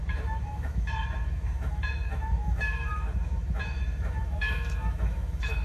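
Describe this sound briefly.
Steam train of East Broad Top 2-8-2 Mikado #16 running.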